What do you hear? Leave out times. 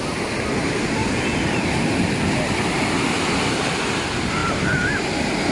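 Small Black Sea waves breaking and washing onto a sandy beach in a steady rush of surf.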